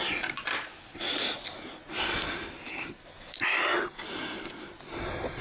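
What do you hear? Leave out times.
Eating and food-handling noises: soft irregular clicks, rustles and breaths.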